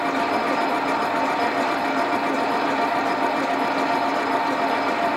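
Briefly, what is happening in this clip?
Sieg bench lathe running steadily, spindle turning a brass bearing blank in the chuck: an even motor-and-gear hum with a few fixed whining tones that holds level throughout.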